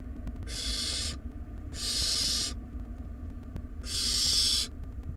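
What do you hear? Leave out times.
Barn owl nestlings giving their hissing, snore-like begging calls.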